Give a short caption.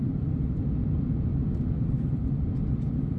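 Steady low rumble of an Airbus A330neo airliner in flight, engine and airflow noise as heard inside the cabin, even and unchanging.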